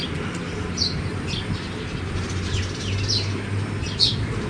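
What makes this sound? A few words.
bird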